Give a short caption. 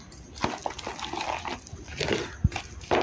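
Spoon stirring a thick flour batter in a bowl: faint, irregular wet scrapes and small clicks of the spoon against the bowl.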